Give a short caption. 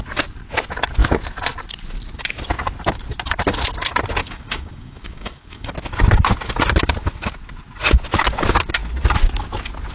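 Irregular clicks, taps and knocks of plastic and aluminium panel parts and hand tools being handled on a workbench as the laser's front control panel is dismantled, with a few heavier knocks among them.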